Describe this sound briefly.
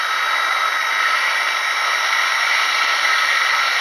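Hot air gun blowing steadily onto a chip on a laptop mainboard, an even airflow hiss with a faint high whine.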